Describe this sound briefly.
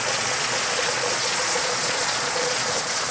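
Steady rain falling, an even unbroken hiss of many drops.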